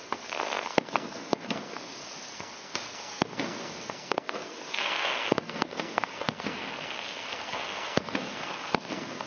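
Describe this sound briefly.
Fireworks display.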